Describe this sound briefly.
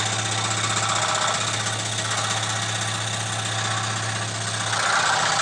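A bench grinder's flexible-shaft rotary tool running steadily. After a brief silence, an electric scroll saw runs and cuts a wooden blank for the rest of the time.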